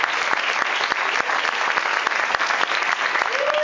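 A crowd applauding steadily with dense, irregular clapping, with a few whooping cheers rising near the end.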